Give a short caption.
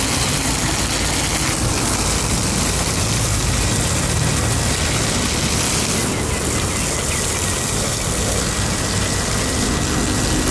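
Water from a garden hose spraying steadily onto potted plants and soil.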